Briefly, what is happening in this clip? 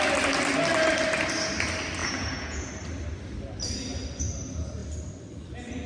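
Futsal ball being kicked and bouncing on a wooden indoor court, with players' shouts and calls echoing around a large sports hall.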